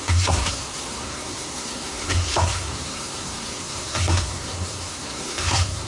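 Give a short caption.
Crawfish cooking in a wok of bubbling chili-oil broth: a steady sizzling hiss that slowly fades.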